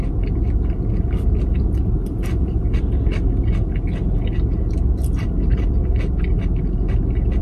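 A person chewing food with the mouth closed: a run of short, irregular soft clicks, over a steady low rumble.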